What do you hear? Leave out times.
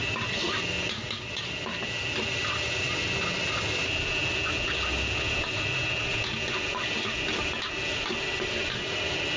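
Minced meat sizzling in a large black wok while a long-handled metal spatula scrapes and taps against the pan again and again, stir-frying it.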